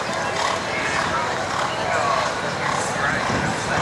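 Hoofbeats of a show-jumping horse cantering on sand arena footing, with indistinct voices in the background.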